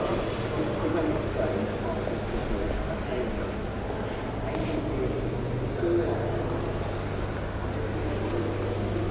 Bristol Temple Meads Station Entrance
City of Bristol, UK, 13 March 2003, ~12:00